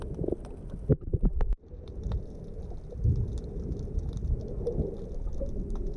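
Muffled underwater sound picked up by a camera's microphone below the surface: a low rumble of moving water with scattered clicks and pops. It drops out abruptly about one and a half seconds in, then fades back up.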